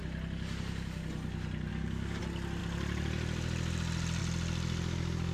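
An engine running steadily with a low hum, its pitch and loudness stepping up a little about two and a half seconds in.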